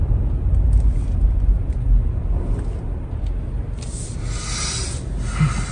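Low rumble of a car moving slowly, heard from inside the cabin as it creeps across a ferry's steel vehicle deck, dying away as the car comes to a stop. A brief hiss about four seconds in.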